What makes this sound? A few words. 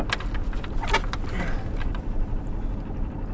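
anchor chain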